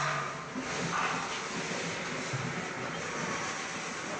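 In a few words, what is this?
batasa machine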